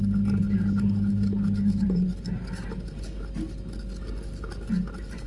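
Thin metal stirrer scraping and tapping inside a small plastic jar of liquid, heard as faint, scattered light clicks. A low steady hum cuts off about two seconds in.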